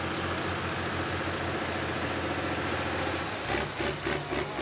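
Farm-stock diesel pulling tractor idling steadily while hooked to the sled. About three and a half seconds in it is throttled up to start its pull, and the note drops lower and heavier with an uneven, pulsing beat.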